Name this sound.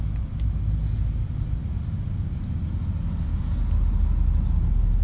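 rumble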